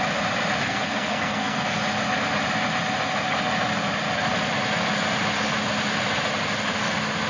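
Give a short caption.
A Gleaner S77 combine running steadily as it harvests corn, its engine and threshing works making a constant drone.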